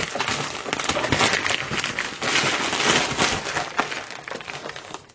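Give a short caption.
Plastic packaging crinkling and rustling as a mailed parcel is pulled open by hand.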